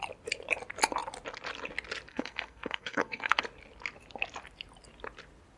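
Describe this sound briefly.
Close-miked chewing of chewy tapioca pearls with the mouth closed.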